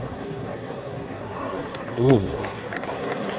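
Open-air ambience of a hushed golf gallery around the green while a long putt rolls, with a few faint clicks and a single drawn-out "ooh" about two seconds in as the putt misses.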